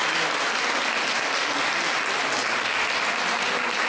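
Audience applauding steadily at the end of a stage dance performance.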